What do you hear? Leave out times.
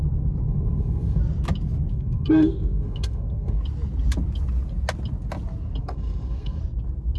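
Steady low engine and road rumble heard from inside a Maruti Suzuki car moving slowly.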